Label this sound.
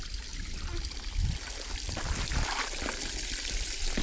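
running water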